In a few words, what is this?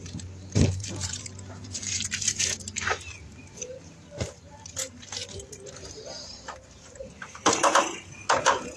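metal hardware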